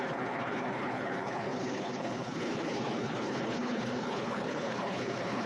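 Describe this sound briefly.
A motor running steadily with a constant whine.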